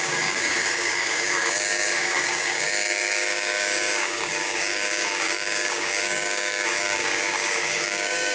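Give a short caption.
Mini electric rotary tool with a sanding-drum bit running and sanding the edge of a dried air-dry clay dish. Its whine dips and recovers over and over as the bit bears on the clay.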